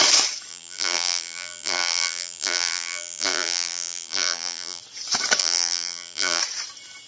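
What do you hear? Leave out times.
Chopping into wood.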